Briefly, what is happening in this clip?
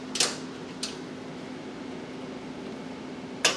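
Sharp metallic clinks of steel hook fittings being set into holes in a steel shelf edge: about six clinks.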